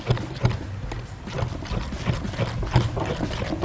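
Thick flour-and-water batter being stirred in a glass bowl: soft wet squelches with many small irregular clicks. The batter is being worked to a thick cake-batter consistency.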